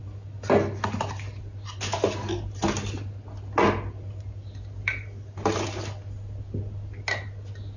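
Hair tonic spray bottles and their cardboard box being handled: a string of about seven short knocks, clicks and rustles as a bottle is taken out of the box and the bottles are set down on and picked up from a glass tabletop, with a couple of light clinks near the middle and end.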